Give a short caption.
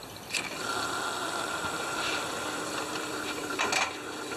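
Garden hose being coupled to a pressure washer's pump inlet: a click.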